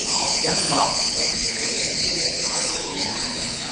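A steady, high-pitched insect drone, like a chorus of crickets, running on without a break.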